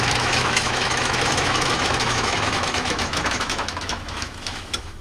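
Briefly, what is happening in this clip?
Catamaran's anchor windlass paying out chain while the anchor is set: a steady motor hum with chain rattling.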